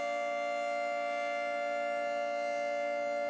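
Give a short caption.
Federal Signal 2T22A dual-tone outdoor warning siren sounding its Alert signal: a loud, steady two-tone chord held at one pitch, neither rising nor falling.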